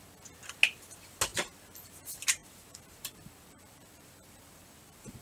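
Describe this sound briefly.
Marker pen drawing on a board: a few short, faint scratches and taps scattered through near silence.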